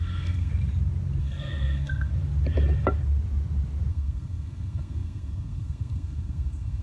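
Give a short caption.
A man breathing hard in a series of gasps and sighs, worn out from working a bow drill. A few sharp wooden clicks and a low steady rumble sit underneath.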